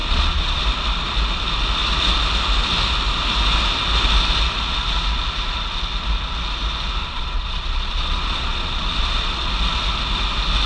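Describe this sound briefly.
Wind buffeting the microphone and road noise from a Stromer ST2-S electric bike riding steadily along a road: a constant low rumble with a steady high whine over it.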